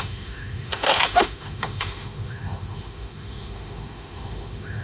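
A few sharp plastic clicks a little after a second in, from the pump action of a homemade PVC gas-powered shotgun being worked and readied to fire. A steady high insect buzz runs throughout.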